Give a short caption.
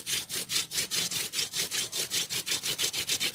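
Hand-drill fire-making.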